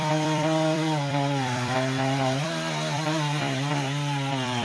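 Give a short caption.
Jonsered 2186 two-stroke chainsaw with a 32-inch bar cutting through a large log.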